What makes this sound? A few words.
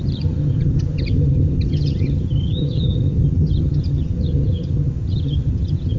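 wind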